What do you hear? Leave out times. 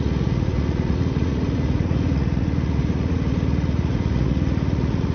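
Gasoline engine of a Woodland Mills portable band sawmill running, with the band blade cutting through a small cherry log.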